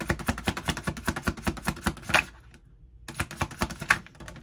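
A deck of tarot cards shuffled by hand: a fast, even run of card clicks. It stops for about half a second nearly three seconds in, then starts again and dies away near the end.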